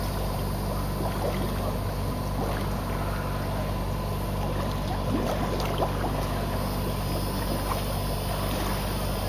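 Swimming-pool water splashing and bubbling at the surface as scuba divers swim through it, over a steady low hum.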